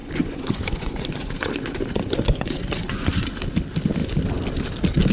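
Mountain bike rattling and clattering down a rocky dirt trail: irregular sharp knocks from the bike jolting over stones, over a steady rumble of tyres on the ground.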